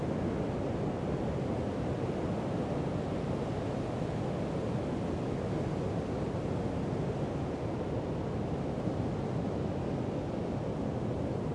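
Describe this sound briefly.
Heavy surf breaking on a beach: a steady, continuous rush of waves with no single crash standing out.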